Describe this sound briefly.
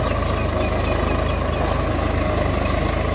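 Swaraj 855 FE tractor's three-cylinder diesel engine running steadily under load while pulling a disc plough through the soil.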